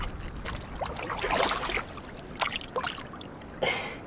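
Small waves washing against a rocky shoreline, with wind rumbling on the microphone and a few short rushes of moving water. Near the end there is a splash as a bluefish is let go in the shallow water.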